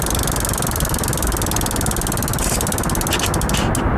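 Bicycle freewheel ratchet ticking rapidly as the wheel spins freely. The clicks slow into a few separate ticks near the end, over a low rumble.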